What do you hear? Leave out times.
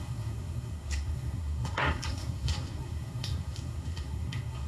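Plastic Lego Technic pieces being handled and pressed together: sparse light clicks and rattles.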